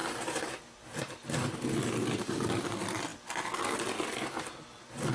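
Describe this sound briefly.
A fingertip dragged along the plastic ties of PECO code 83 flex track through loose crushed-granite ballast, making a gritty, rasping buzz in several strokes with short pauses between them. This sweeps the ballast off the tie tops and lets it flow over the roadbed edge onto the glue.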